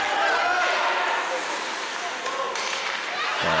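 Ice hockey rink ambience during play: a steady hiss of skates and sticks on the ice, with faint voices in the arena.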